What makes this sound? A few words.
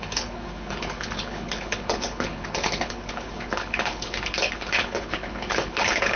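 herb packet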